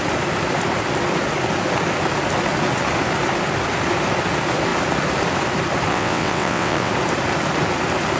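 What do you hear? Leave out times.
Heavy rain pouring down steadily on a sailboat and the sea around it, a dense even hiss.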